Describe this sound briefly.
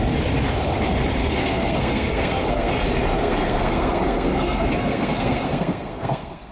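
A JR Freight electric locomotive and its long train of container wagons passing close by.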